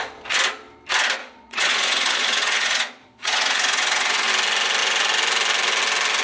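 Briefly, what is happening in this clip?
Impact wrench driving the nut onto a tractor fender bolt: three short trigger blips.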